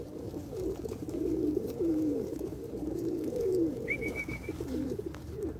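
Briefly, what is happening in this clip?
A flock of Pakistani high flyer pigeons cooing, many coos overlapping without a break.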